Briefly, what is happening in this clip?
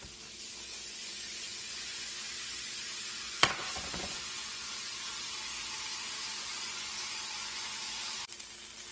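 Eggs sizzling in hot sauce in a nonstick frying pan.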